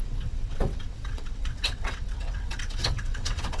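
Light, irregular clicks and ticks in a motorhome's cab as the driver handles the ignition key, over a faint low hum, with the engine not yet running.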